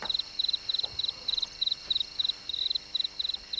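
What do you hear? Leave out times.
Crickets chirping.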